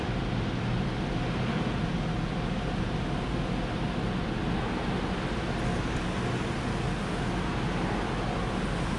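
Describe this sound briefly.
Jeep SRT's straight-piped V8 exhaust running steadily while driving, with road and wind noise mixed in.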